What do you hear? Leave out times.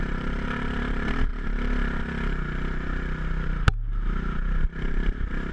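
Off-road motorcycle engine running under throttle along a rough dirt track, with the bike clattering over ruts and wind rumbling on a helmet-mounted camera.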